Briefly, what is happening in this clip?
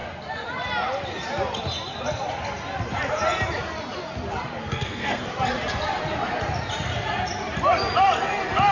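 Basketball game noise in an echoing gym: a ball bouncing on the hardwood court and sneakers squeaking, with spectators and players calling out throughout.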